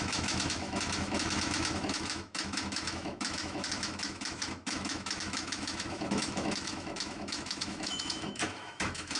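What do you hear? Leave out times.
1960 Olympia SG-1 standard manual typewriter being typed on fast: a rapid clatter of typebars striking the platen.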